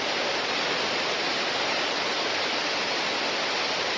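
Steady rushing noise, even and unbroken throughout.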